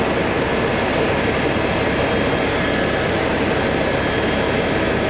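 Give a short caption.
Steady engine and propeller drone of a small aircraft in flight, heard from inside the cabin.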